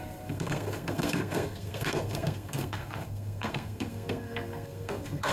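Plastic sippy cup knocked and tapped against a plastic high-chair tray: irregular clacks, the loudest about one and a half seconds in and again near the end.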